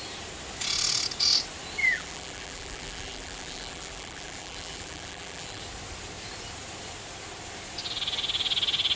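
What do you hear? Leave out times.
A sirtu songbird calling in short bursts of rapid, high chirping, about six of them, the last one longer, with a few single rising chirps between. The calls sit over a steady hiss of rain.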